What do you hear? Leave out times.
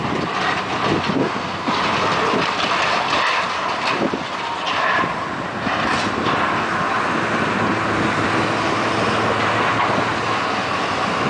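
Hydraulic demolition excavators running steadily while the boom's attachment tears into the wreckage, with frequent irregular clanks, scrapes and crunches of metal and concrete debris.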